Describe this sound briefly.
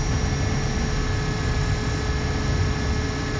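Electric RC helicopter (Align T-Rex 500) in flight, heard from on board: its motor and rotors run steadily with a low rumble and a high whine that steps slightly up and down a few times.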